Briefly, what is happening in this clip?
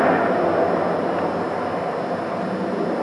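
Jet roar of an Avro Vulcan delta-wing bomber's four Rolls-Royce Olympus engines as it flies past.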